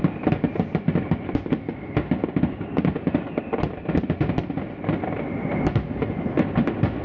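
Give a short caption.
Aerial fireworks display: a dense run of bangs and crackling from bursting shells.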